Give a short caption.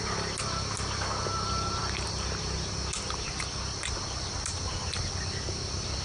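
A steady, high insect chorus of crickets or cicadas.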